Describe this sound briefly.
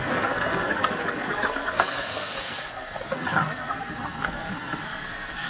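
A scuba diver breathing through a regulator underwater.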